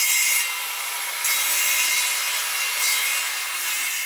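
Circular saw on a guide rail cutting closely spaced kerfs across a plywood panel, the relief cuts that let the plywood bend to a curved hull. A steady motor whine runs under the cutting noise, and the cutting noise swells and eases a few times.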